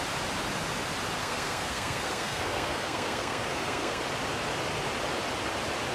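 A river flowing: a steady, even rush of water that does not change.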